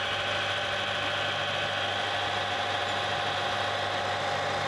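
Timken-type friction tester running: its motor turns a steel ring against a test block in standard oil dosed with NanoLub additive, under low friction. A steady, even hum.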